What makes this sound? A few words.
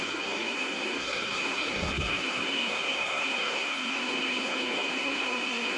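blender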